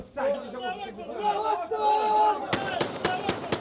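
A group of men shouting and chattering, one voice holding a long shout about halfway through, then a quick run of about half a dozen rifle shots in the last second or so.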